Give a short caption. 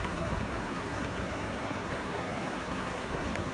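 Flash floodwater rushing fast across the ground: a loud, steady rushing noise with scattered small clicks through it.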